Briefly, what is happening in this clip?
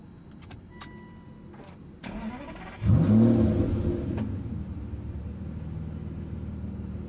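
Aston Martin V12 Vantage S's naturally aspirated V12 starting: a few faint clicks and chimes.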